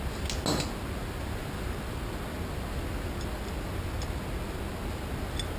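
One sharp click just under a second in, with a lighter one just before it and a few faint ticks later, as small parts are handled on the camshaft end of a motorcycle cylinder head. Steady low hiss underneath.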